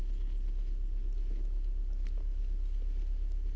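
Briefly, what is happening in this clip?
2016 Subaru WRX STI's turbocharged 2.5-litre flat-four idling, a steady deep rumble.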